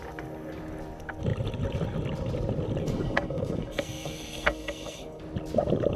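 Scuba breathing heard underwater through the camera housing: exhaled bubbles rumbling out of the regulator, a hiss of inhalation through the regulator about midway, then another rush of exhaust bubbles near the end, with scattered sharp clicks.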